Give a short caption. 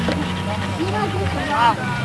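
Scattered distant shouts from players and onlookers.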